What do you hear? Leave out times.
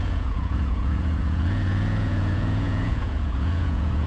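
Triumph Tiger adventure motorcycle's three-cylinder engine running steadily under way, heard from the rider's helmet with wind and road noise.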